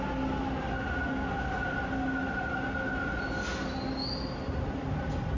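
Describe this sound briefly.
Toronto subway train pulling into a station and braking to a stop: a heavy wheel rumble under an electric motor whine that glides in pitch as the train slows.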